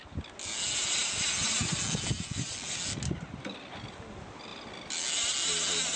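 Lever-drag overhead game-fishing reel being cranked against a heavy fish, its mechanism clicking and rattling under a steady hiss. The hiss gets louder near the end.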